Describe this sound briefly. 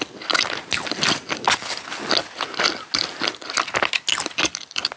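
Close-miked eating of chocolate-coated desserts: crunchy bites and chewing, a steady run of sharp crackly crunches.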